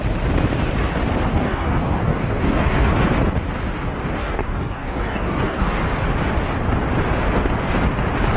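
Wind rushing over a motorcycle helmet camera's microphone while riding, a steady dense noise with the motorcycle's engine and road noise underneath.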